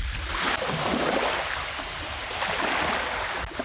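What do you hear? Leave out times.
Strong wind buffeting the microphone with a steady rumble, over the rush of wind-driven waves on the reservoir.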